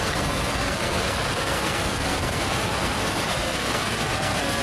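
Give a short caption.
Steady wash of wind and distant beach surf.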